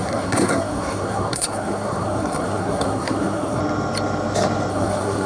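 A few light handling clicks and knocks at the lathe's toolpost, over a steady low workshop hum; the lathe is not turning.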